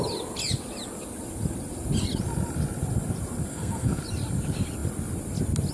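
Small birds chirping in short, scattered gliding calls over a steady high insect hum, with irregular low rustling and crackling in the grass underneath.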